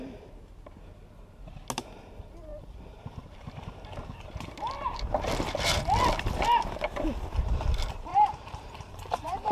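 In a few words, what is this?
airsoft gun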